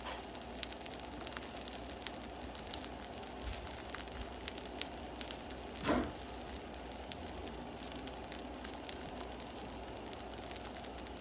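Baghrir batter of semolina, flour and yeast cooking in a nonstick frying pan: a faint sizzle with scattered tiny pops and ticks as bubbles form and burst in the batter, over a steady low hum. A brief louder sound comes about five and a half seconds in.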